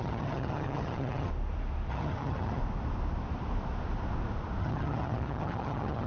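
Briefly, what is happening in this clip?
Wind rushing over a bicycle-mounted action camera's microphone while riding through city traffic, with engine and tyre noise from surrounding cars, vans and buses. A few brief high-pitched squeals come and go.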